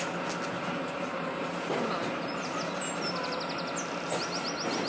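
Steady running of an idling livestock lorry's engine, with one sharp knock about two seconds in.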